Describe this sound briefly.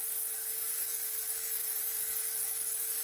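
A large twist drill in a Logan lathe's tailstock cuts into a spinning cast-iron blank, over the steady running of the lathe.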